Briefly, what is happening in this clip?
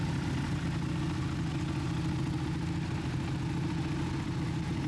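Yamaha YZF-R1 inline-four with an Akrapovic exhaust idling steadily.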